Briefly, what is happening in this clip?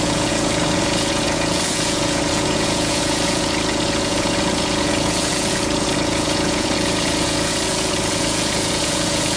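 Gas-engine pressure washer running steadily, under the continuous hiss of water spraying from a rotary surface cleaner on concrete.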